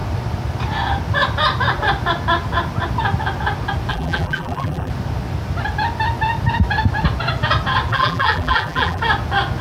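Amazon parrot calling in two long runs of quick, evenly repeated short pitched notes, several a second, followed near the end by a brief harsh rasp.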